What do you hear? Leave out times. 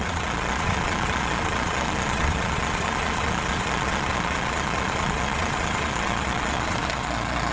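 Cummins 8.3 L inline-six diesel of a 1994 Ford LNT8000 truck running steadily while the truck's hydraulic inspection boom is being operated.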